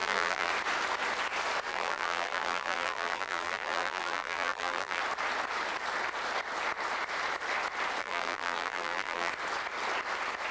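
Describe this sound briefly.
Sustained, steady applause from a theatre audience and from the costumed performers on stage, many hands clapping at once.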